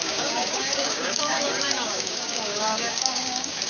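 Heavy downpour: a steady, dense hiss of rain, with people talking in the background.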